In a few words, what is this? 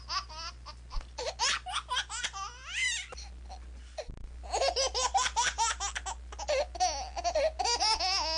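laughter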